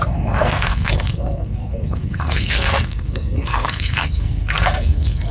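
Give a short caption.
A steady high-pitched cricket trill over low wind rumble.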